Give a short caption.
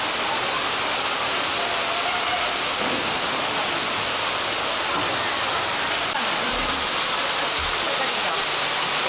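Steady rush of water from the Cloud Forest dome's indoor waterfall and misting.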